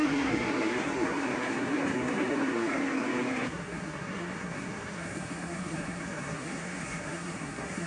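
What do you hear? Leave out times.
Komatsu bulldozer's diesel engine running steadily.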